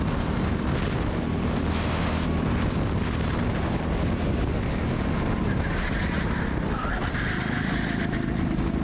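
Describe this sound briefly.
Onboard sound of a Honda-powered racing kart's engine running on track, its pitch slowly rising and falling with speed, under steady wind noise on the microphone.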